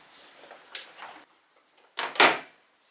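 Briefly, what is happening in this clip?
Household handling noises: a series of short knocks and clicks.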